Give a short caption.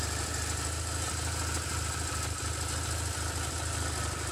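BMW R1150R's air/oil-cooled boxer twin idling steadily.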